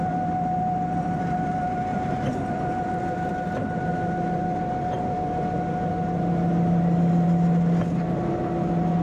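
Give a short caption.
An M62 diesel locomotive passing close by.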